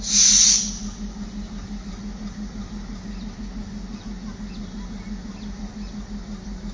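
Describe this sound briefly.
Diesel locomotive of a passenger train approaching, its engine giving a steady low hum with a fast flutter.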